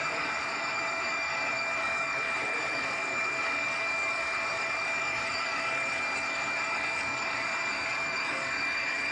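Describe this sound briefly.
HO-scale model train running steadily along the track, heard from on board: an even rolling noise with a constant high whine from the drive.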